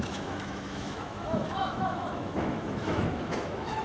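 Aerial firework shells bursting: a few sharp bangs, one just after the start and another about three and a half seconds in, over a continuous rumble of the display.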